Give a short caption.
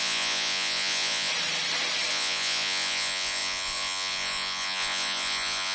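Sawmill band saw running steadily as it rips a long timber beam, a continuous whine and cutting noise.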